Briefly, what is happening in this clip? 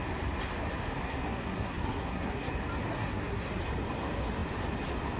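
Freight hopper wagons of a works train rolling past at close range: a steady rumble of steel wheels on the rails, with frequent sharp high clicks.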